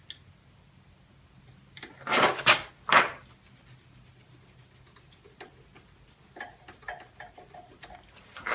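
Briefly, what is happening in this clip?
Scattered small metal clicks and scrapes of a screwdriver working the hose clamps on an engine's rubber fuel line.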